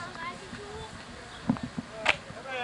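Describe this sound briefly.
Several people talking among themselves, not close to the microphone.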